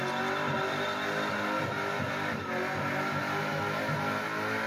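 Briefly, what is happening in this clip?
A car doing a burnout: engine held at high revs while the rear tyres spin and screech on the pavement.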